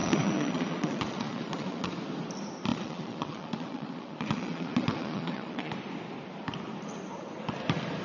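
Basketballs being dribbled on a hardwood court: a run of irregular bounces from more than one ball. The sound cuts out briefly near the end.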